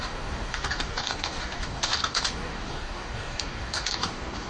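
Typing on a computer keyboard in short bursts of keystrokes as a login password is entered, then a few more key presses near the end.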